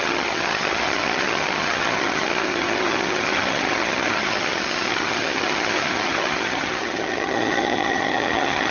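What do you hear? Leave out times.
MTR East Rail Line SP1900 electric multiple unit running along the track in heavy rain.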